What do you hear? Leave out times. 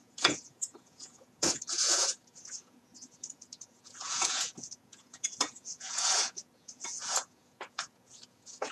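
Thread pulled through the punched holes of paper book signatures and the paper pages being handled, making short, irregular scratchy rasps and rustles with pauses between them.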